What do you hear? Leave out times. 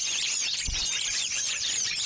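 A dense chorus of many small songbirds chirping and trilling at once.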